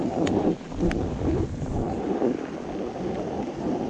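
Wind buffeting the camera microphone, a steady loud rumbling noise, with two light clicks about half a second and a second in.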